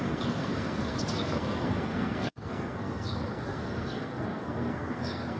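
Steady low outdoor hum with faint short, high bird chirps about once a second.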